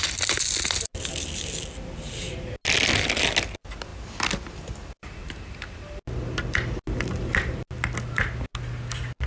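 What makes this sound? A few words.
diamond painting pen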